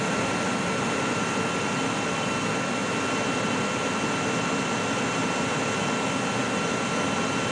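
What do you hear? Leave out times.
Cabin noise inside an MD-80 (Super 80) on final approach: the steady rush of air and engine sound of its rear-mounted Pratt & Whitney JT8D turbofans, with a few thin high whining tones held steady over it.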